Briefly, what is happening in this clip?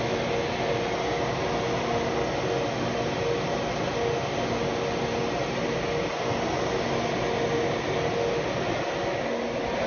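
Cooling fans of a DIY hydroponic grow box running loud and steady: an even rush of air with a steady multi-tone fan hum.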